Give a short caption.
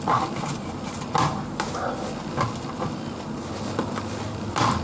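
Kitchen knife slicing an onion on a wooden cutting board.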